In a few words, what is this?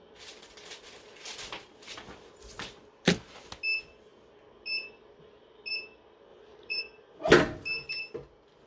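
heat press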